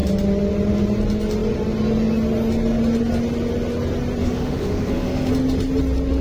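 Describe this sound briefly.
MAZ-105 city bus heard from inside the passenger cabin while accelerating.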